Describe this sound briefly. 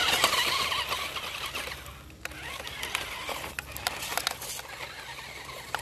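Toy RC rock crawler driving over broken concrete and brick rubble: its small electric motor and gearbox whir while stones scrape and click under the tyres.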